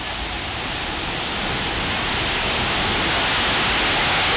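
JR Freight EF210 electric locomotive hauling a train of oil tank cars passing close by: a wide, steady rush of wheels on rail that grows louder as the locomotive comes alongside, with a few light clicks in the first two seconds.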